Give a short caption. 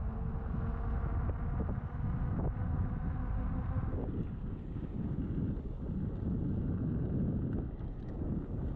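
Motorcycle engine running at road speed, with heavy wind noise on the microphone. The engine note holds steady and steps to a new pitch a few times as the speed changes.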